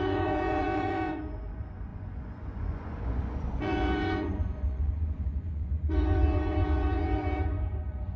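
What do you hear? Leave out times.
Freight train of covered hopper cars rolling past close by: a steady rumble with wheel clicks and a thin, high wheel squeal.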